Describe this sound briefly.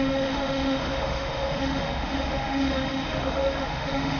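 Self-propelled forage harvester chopping grass while the tractors pulling its forage trailers run alongside. Engines and chopping drum make a continuous steady mechanical hum over a low rumble.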